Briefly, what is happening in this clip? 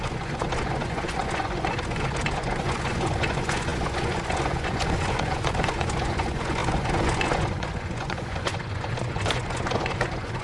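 Continuous crackling rattle with many small clicks: the mount and rolling noise of a camera travelling along a paved path.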